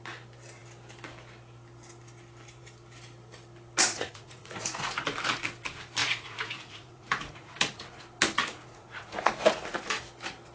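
Scissors snipping the edge of a thin plastic placemat, and the sheet crackling and knocking against a plastic container as it is fitted. Faint at first, then a dense run of sharp irregular clicks from about three and a half seconds in.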